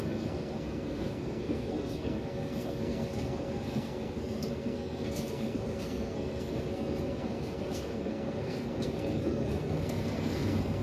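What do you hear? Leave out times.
Interior noise of an Autosan SanCity 9LE city bus under way: the steady drone of its Cummins ISBe diesel engine and Allison automatic gearbox with road rumble and light rattling of the fittings.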